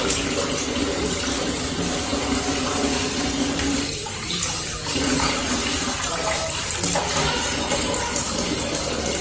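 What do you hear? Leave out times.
Kitchen tap running, its stream splashing over fish pieces rubbed clean by hand above a stainless steel bowl in a steel sink.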